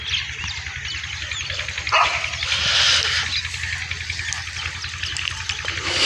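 A dog barks once, loud and short, about two seconds in, while birds chirp around it.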